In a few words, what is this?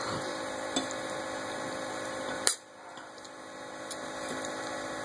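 fork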